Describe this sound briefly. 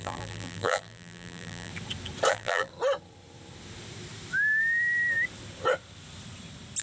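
A caged dog barking in short, irregular bursts.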